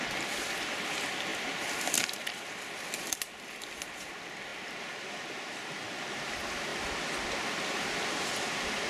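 Steady rush of a flowing forest stream, with a few brief clicks and rustles between two and three and a half seconds in.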